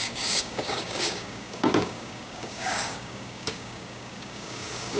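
Hands handling the parts of a display case's light base, with brief scuffs and two sharp clicks close together about two seconds in.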